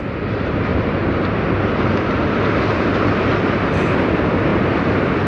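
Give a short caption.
A train passing on a nearby elevated track.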